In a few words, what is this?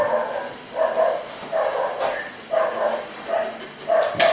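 dog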